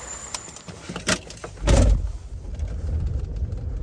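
A couple of light clicks, then a pickup truck door shutting with a heavy thud about one and a half seconds in; after it the Ford pickup's engine runs as a steady low rumble heard from inside the cab.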